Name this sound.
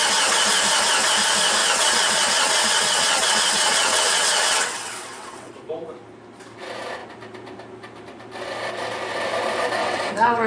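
starter motor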